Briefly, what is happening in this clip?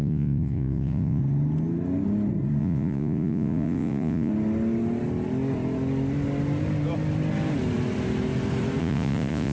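Car engine heard from inside the cabin, pulling up through the gears: its pitch climbs, drops back at each shift and holds steady while cruising.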